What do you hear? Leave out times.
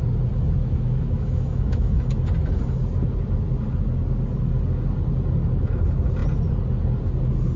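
Steady low rumble of a car driving on a wet road, engine and tyres heard from inside the cabin.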